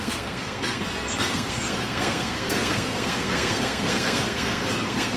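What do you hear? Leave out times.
A long train of coal hopper wagons rolling past, a steady rumble with the repeated clacking of their wheels on the rails.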